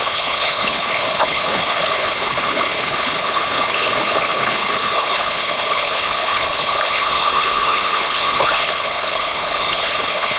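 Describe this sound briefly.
Underwater sound picked up by a camcorder in its housing on a scuba dive.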